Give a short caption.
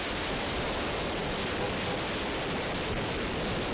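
Loud, steady wind rush on the microphone of a rider on a moving Vespa scooter.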